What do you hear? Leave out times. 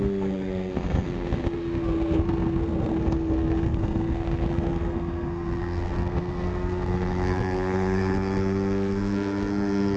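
Yamaha R3's 321 cc parallel-twin engine running hard.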